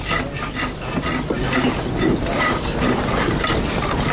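Hand tool scraping dry excavation soil in short, repeated strokes, about two a second.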